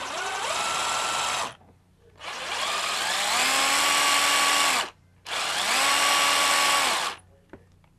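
Bosch GDR 10.8-LI cordless impact driver running with no load, trigger pulled three times for about two seconds each. Each time the motor whine climbs in pitch as it spins up, then holds steady until it is released.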